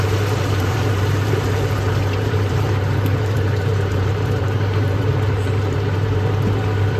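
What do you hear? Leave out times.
Steady low hum of a running kitchen appliance, unbroken and even in level.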